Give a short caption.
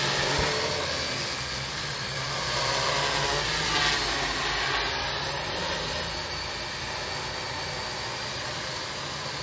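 Electric quadcopter's motors and propellers buzzing as it flies about, the pitch swinging up and down with the throttle.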